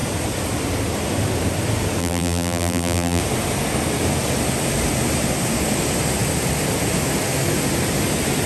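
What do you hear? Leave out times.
Waterfall pouring steadily, a loud even rush of water.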